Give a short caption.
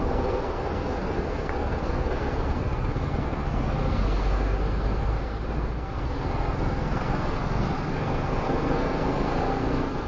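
Motorcycle engine running steadily while the bike is ridden, with constant wind and road noise on the helmet-mounted microphone.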